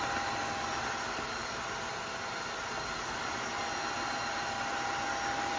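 Tineco Floor One S5 Pro cordless wet-dry vacuum mop running on max mode: a steady motor whine holding one constant tone over the rush of suction air.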